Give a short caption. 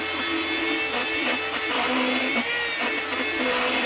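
Handheld belt sander running with a steady whine as it sands the edge of a cedar board.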